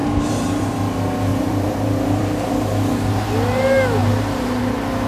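Outboard boat engines running steadily at speed, a constant drone with rushing water and wind noise. About three and a half seconds in comes a brief rising-then-falling tone.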